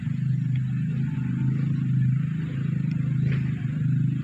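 Steady, low engine hum of a small motor running without change.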